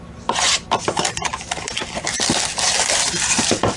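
A sealed trading-card hobby box being torn open by hand: its plastic wrap crinkles and tears and the cardboard rustles in a quick run of sharp crackles and snaps, starting about half a second in.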